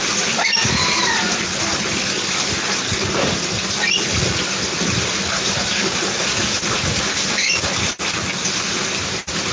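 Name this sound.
lory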